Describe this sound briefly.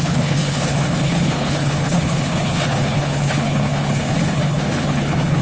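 Tractor engine running steadily under load while it drives a heather chopper working through heath: an even low drone with a broad hiss over it.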